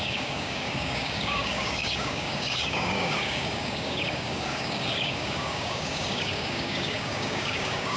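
Repeated short, high, falling chirps of small birds, several a second at times, over a steady low background rush.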